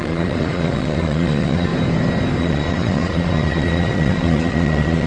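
Cockpit noise of a Boeing 747-400 freighter in its initial climb after takeoff: a steady rush of airflow and jet-engine sound, with a thin steady high tone over it.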